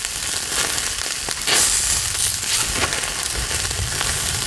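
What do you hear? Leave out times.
Strips of meat sizzling on a small charcoal grill's wire mesh over hot coals, a steady hiss with scattered sharp pops and crackles.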